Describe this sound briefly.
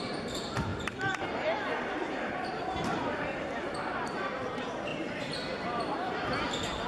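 Basketball game in a gym: a basketball bouncing on the hardwood and sneakers squeaking on the court over steady crowd and bench chatter.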